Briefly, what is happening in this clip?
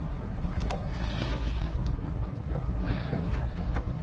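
Water splashing and sloshing against a kayak hull as a snook is held in the water alongside to revive it before release, with a few swishes and small drips. A steady low rumble runs underneath.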